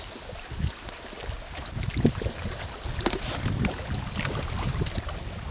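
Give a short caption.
Lake water splashing and lapping around a swimmer, with wind buffeting the microphone.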